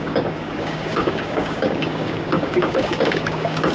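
Water slapping and lapping against the hull of a small drifting fishing boat in short, irregular splashes, over a faint steady hum.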